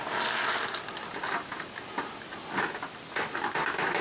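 Tater tots being pressed and shuffled by hand into a foil baking pan: faint rustling, then a quick cluster of small clicks and foil crinkles near the end.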